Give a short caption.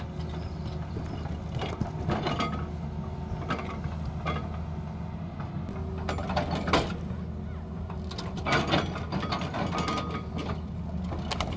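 Hydraulic rock breaker on a Tata Hitachi excavator hammering into large boulders over the steady running of the excavator's diesel engine. Irregular sharp knocks and clanks of chisel on stone come throughout.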